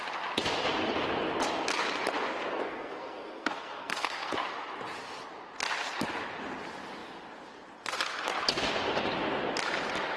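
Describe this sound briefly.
Ice hockey pucks being shot: repeated sharp cracks of stick on puck and puck striking goalie pads, posts and boards, each ringing on in the echo of a large empty rink, with skate blades scraping the ice between shots.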